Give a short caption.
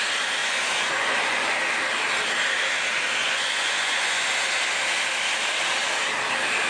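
Dyson Supersonic hair dryer running steadily, blowing air through hair and a round brush: a loud, even rush of air.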